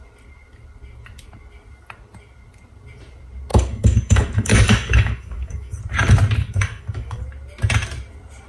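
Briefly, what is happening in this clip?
Small plastic spice jars clicking and rattling against each other and their lids as they are picked from a basket and shaken over a bowl, in irregular taps.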